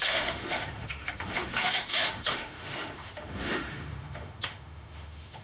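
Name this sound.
steel plate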